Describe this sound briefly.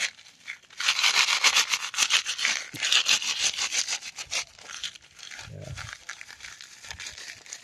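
Crinkly plastic snack wrapper rustling and crackling as a sealed packet of biscuits is squeezed and kneaded by hand, crushing the biscuits inside until soft.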